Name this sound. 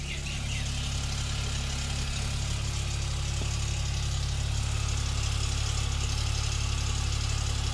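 car engine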